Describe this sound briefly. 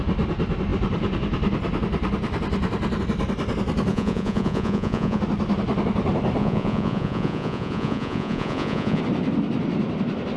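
Rake of passenger coaches on a steam-hauled train running past close by: a steady, loud rumble of steel wheels on the rails.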